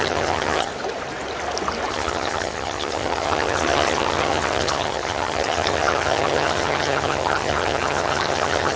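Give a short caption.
Shallow creek riffle running steadily over rocks, a constant rushing and gurgling of water close to the microphone.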